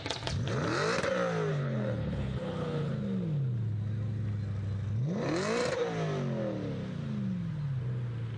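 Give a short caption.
A car's V8 running low as the car pulls away.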